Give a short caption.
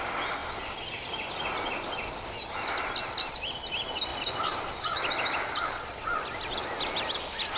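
Field ambience of insects and birds.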